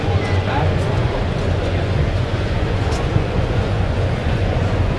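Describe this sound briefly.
Background babble of a crowded indoor exhibition hall: many indistinct voices over a steady low rumble.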